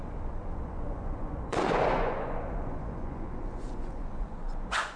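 A single .308 Winchester rifle shot from a Sako S20 Hunter about two seconds in: a sharp crack whose echo trails off over more than a second. A brief sharp noise follows near the end.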